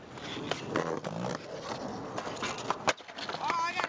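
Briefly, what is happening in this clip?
Skateboard wheels rolling on asphalt, broken by several sharp clacks of tail pops, landings and board hits on a metal handrail. Voices call out between the tricks.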